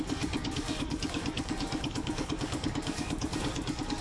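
Outrigger fishing boat's engine running with a fast, even pulse, with wind rumbling on the microphone.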